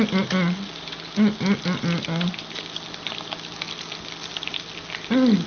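An electric hot pot and grill combo sizzling steadily with fine crackles. Short wordless voice sounds from someone eating come over it near the start and again near the end.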